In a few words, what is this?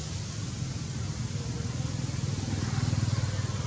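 ambient noise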